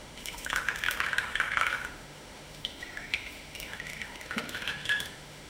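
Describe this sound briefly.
Thick vanilla sauce poured in a thin stream onto a slice of apple strudel, faintly dripping and splashing into the sauce pooling in a ceramic bowl, in two spells.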